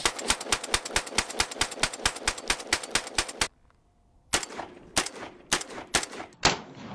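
Typhoon Defense F12 gas-operated semi-automatic 12-gauge shotgun firing a fast string of about two dozen shots. After a brief pause come about five more spaced shots, each with a ringing tail.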